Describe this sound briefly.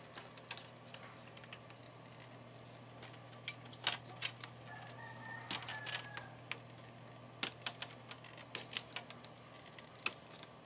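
Irregular plastic clicks, taps and knocks from hands working on an Epson L1300 inkjet printer's ink tube bundle and damper assembly, over a steady low hum.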